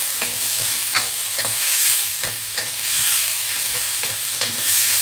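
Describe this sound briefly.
Beef chunks, onion and tomato sizzling in a wok with a steady hiss.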